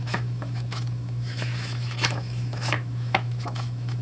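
A picture book's paper page being turned and smoothed flat by hand: a few soft rustles and light taps at irregular moments, over a steady low hum.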